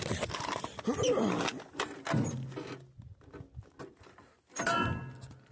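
Clatter and knocks of a person settling onto the seat of an old tractor and taking hold of its controls, with a sharp metal clunk near the end. The engine is not running.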